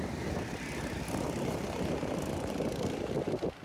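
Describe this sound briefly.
Go-kart engines running as the karts drive round the track.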